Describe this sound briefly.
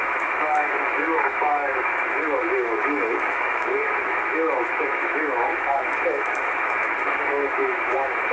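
Shortwave single-sideband voice reception on 6754 kHz USB: the Trenton military Volmet voice reading aviation weather, thin and narrow-band, over steady static hiss.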